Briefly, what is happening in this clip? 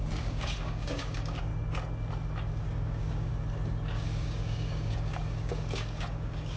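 Heavy transport chain clanking and rattling against a crawler excavator's steel tracks and the wooden trailer deck as the machine is chained down, in irregular sharp clinks and knocks. A diesel truck engine runs at a steady idle underneath.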